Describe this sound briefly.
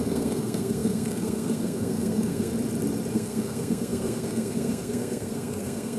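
Delta drill press running steadily while a quarter-inch cobalt bit is fed slowly into a steel air fitting, boring out its passage.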